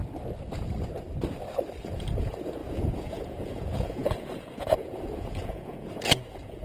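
Wading through shallow marsh water and dry reeds: irregular sloshing and splashing with the swish of stems. One sharp knock about six seconds in.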